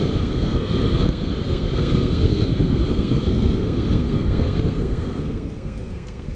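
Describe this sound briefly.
Motorcycle engine running under way, mixed with wind rushing over the camera microphone.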